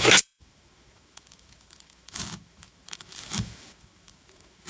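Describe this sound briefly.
Yellow foam-bead slime (floam) being kneaded and squeezed by hand, giving a dense crunchy crackling that swells with each squeeze. It opens with a few loud wet pops from a glossy green slime being pressed.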